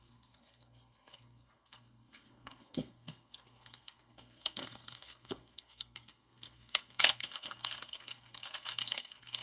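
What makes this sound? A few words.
card pack wrapper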